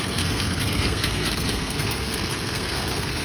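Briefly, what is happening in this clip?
Wire braiding machines running with a steady, dense mechanical clatter of circling bobbin carriers and gears.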